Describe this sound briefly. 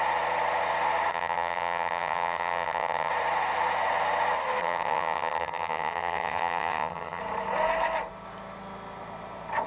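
Rollback tow truck's hydraulic winch system running, a loud steady whine over the truck's engine held at raised revs.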